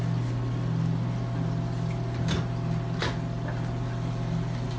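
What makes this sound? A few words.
aquarium pump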